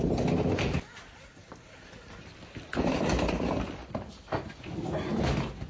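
Hard-shell suitcase wheels rolling over a hallway floor in two stretches, a rattling rumble, with one sharp knock about five and a half seconds in from a door shutting.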